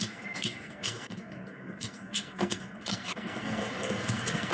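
Kitchen knife clicking against a steel plate as it cuts steamed egg into small pieces: about eight short, sharp taps at irregular spacing.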